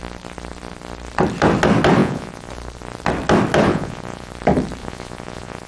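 Carving mallet tapping the handle of a gouge, driving its edge into the wood to set in feather cuts: a run of four quick taps, then three, then a single one.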